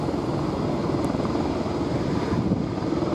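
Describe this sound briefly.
Dornier 228-212's twin Garrett TPE331 turboprop engines and propellers running as the aircraft rolls along the runway, a steady drone.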